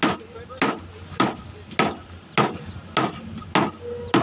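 Wooden mallet pounding a spliced rubber conveyor belt joint, eight even blows a little under two a second, pressing the fresh splice down to bond it.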